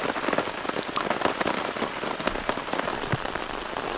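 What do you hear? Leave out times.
Steady heavy rain pattering on a tarp and the pine-needle forest floor, with water dripping off the tarp's edge.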